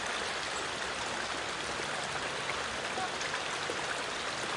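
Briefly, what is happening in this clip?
Water of a shallow garden stream running over rocks: a steady, even sound.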